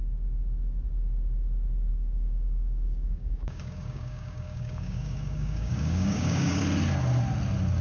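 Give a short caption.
Ford 6.7 Powerstroke diesel pickup.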